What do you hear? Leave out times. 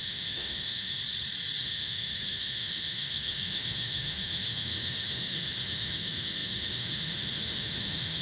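A dense, steady chorus of insects, high-pitched and unbroken, over a low rumble.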